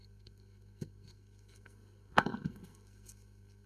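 A couple of faint clicks, then one sharp knock with a short clatter about two and a half seconds in: metal tweezers set down on the workbench while the repairer swaps to another pair. A faint steady low hum underneath.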